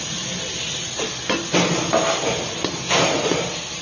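Sliced onions frying brown in oil in a non-stick kadai, sizzling steadily while a wooden spatula stirs and scrapes them, with several sharp knocks of the spatula against the pan, the loudest near the end.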